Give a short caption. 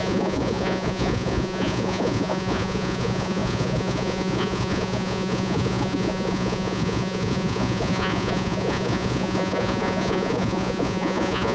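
Running noise inside a TEMU1000 Taroko Express tilting electric multiple unit in motion.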